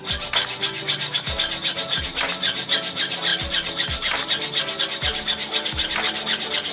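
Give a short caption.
Hand hacksaw cutting through a metal motorcycle brake master cylinder held in a bench vise to shorten it: a continuous run of rasping back-and-forth strokes.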